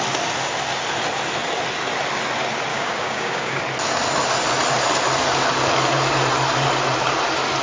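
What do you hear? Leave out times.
Model trains running round the layout's track loops: a steady whirr and rumble of small electric motors and wheels on rail, with a low hum.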